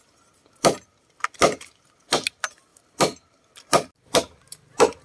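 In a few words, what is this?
wood chopping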